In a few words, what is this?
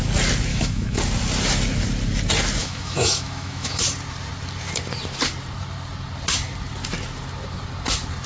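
knocks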